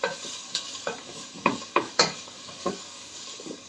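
Wooden spoon stirring meat and onions frying in oil in an enamel pot, with irregular knocks and scrapes against the pot over a steady sizzle.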